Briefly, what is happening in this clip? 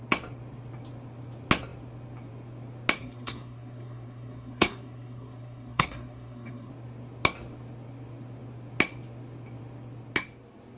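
Hammer striking a chisel held against a rough stone to shape it.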